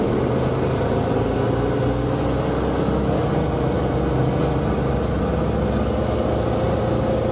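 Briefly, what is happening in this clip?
Vehicle engine and road noise heard from inside the cab while driving, running steadily with the engine note drifting gently up and down.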